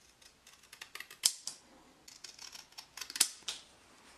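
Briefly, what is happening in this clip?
Scissors cutting through a sticker: a run of crisp snips.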